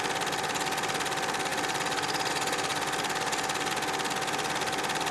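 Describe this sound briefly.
8 mm film projector running: a steady mechanical whirring with a constant hum.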